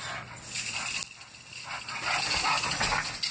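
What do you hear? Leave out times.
A bulldog's noisy breathing and dog sounds in irregular short bursts as it plays with a tape measure.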